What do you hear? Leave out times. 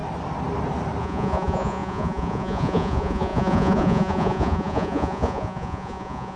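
Cabin sound of a Kawasaki C151 metro train at or near a standstill at a station platform.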